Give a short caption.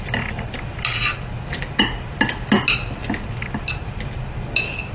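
Metal utensil clinking and scraping against a stainless steel pot and a ceramic bowl as ramen noodles are pushed from the pot into the bowl and stirred: scattered, irregular clinks, some ringing briefly.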